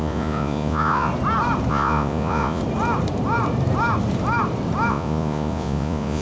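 A crow cawing: a run of about ten short arched caws, roughly two a second, that stops a little after the middle.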